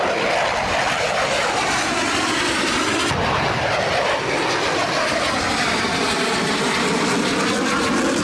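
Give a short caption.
Fighter jets flying past: a continuous rushing jet-engine noise that sweeps in tone as each aircraft passes.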